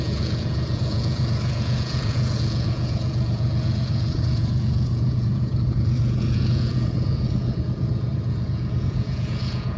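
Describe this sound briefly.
BNSF diesel locomotive at the rear of a loaded coal train passing beneath and moving off, its engine running with a steady low drone over the rumble and hiss of wheels on rail.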